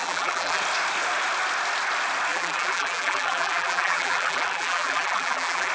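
Live theatre audience applauding, a steady, even round of clapping that lasts throughout.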